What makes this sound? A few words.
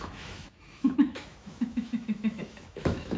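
laughter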